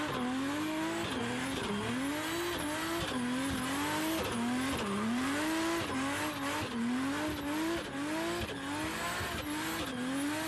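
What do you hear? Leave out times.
Toyota Supra drift car doing smoky donuts.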